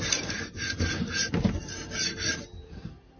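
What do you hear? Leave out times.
Kitchen knife blade stroked back and forth on a wet sharpening stone.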